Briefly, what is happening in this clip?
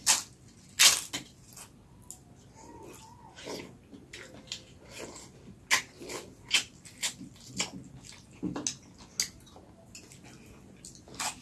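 Close-up eating sounds: irregular crunching as crisp papad is bitten, with wet chewing and lip smacks of eating dhido and chicken curry by hand.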